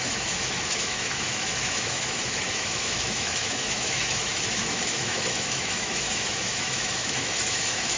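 Onions, garlic and tomato frying gently in oil under a layer of fresh red chillies: a steady, even sizzle with a low steady hum beneath it.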